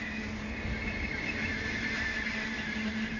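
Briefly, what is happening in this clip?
Double-deck regional passenger coaches, hauled by an E.464 electric locomotive, rolling slowly past along the platform with a steady rumble of wheels on rail.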